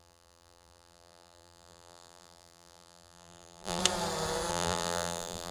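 Quadcopter's electric motors and propellers buzzing, faint while it hovers at a distance, then jumping to loud about four seconds in as it swoops close, its pitch rising and falling with the throttle before easing off near the end. A sharp click is heard just after it gets loud.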